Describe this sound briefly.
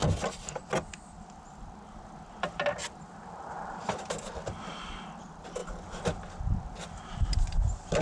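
Scattered clicks, knocks and plastic rattles from hands working in the engine bay of a Jeep Grand Cherokee, pulling off the oil filler cap and the plastic V6 engine cover.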